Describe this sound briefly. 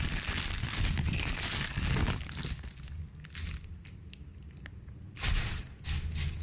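Thin clear plastic bag crinkling and rustling as a cat wriggles and paws inside it, in uneven bursts.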